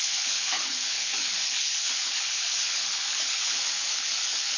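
Spiced masala of onion, tomato and dried loitta fish sizzling steadily in hot oil in a kadhai, while a spatula stirs it, with a brief knock about half a second in.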